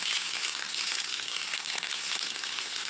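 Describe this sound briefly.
Yakisoba noodles with offal (horumon) sizzling in a frying pan on a portable gas stove: a steady frying hiss full of small crackling pops.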